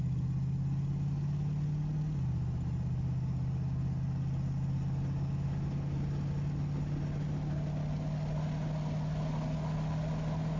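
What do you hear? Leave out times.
Chevrolet 383 stroker V8 with shorty headers running at road speed, heard from inside the cabin of a 1931 Ford Model A coupe street rod.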